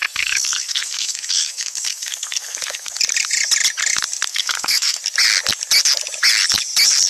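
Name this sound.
swiftlet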